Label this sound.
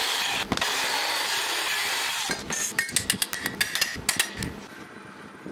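power tool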